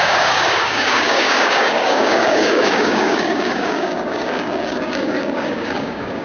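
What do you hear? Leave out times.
Mitsubishi F-2 fighters taking off on afterburner, each one a loud, rough jet noise from its single F110 turbofan.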